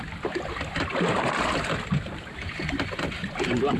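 Sea sounds aboard a small fishing boat: water washing against the hull under a low rumble, swelling a little between one and two seconds in.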